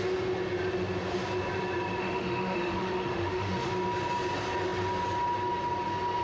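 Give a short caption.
Tank cars of a long freight train rolling past: a steady rumble and clatter of wheels on rail. High, held squealing tones from the wheels come and go over it.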